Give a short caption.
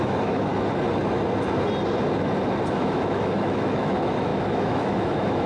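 Steady cabin noise of an Embraer 170 airliner climbing after takeoff: the even hum of its turbofan engines and rushing airflow, with faint steady tones running through it.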